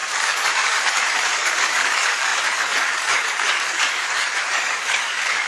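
A crowd of several hundred people applauding: dense, steady clapping that breaks out all at once.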